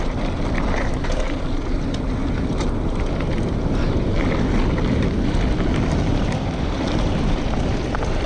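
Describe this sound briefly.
Mountain bike rolling fast down a dirt and gravel trail: tyre crunch and frequent rattles and knocks from the bike over bumps, under heavy wind noise on the microphone.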